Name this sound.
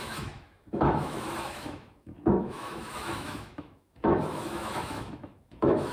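hand plane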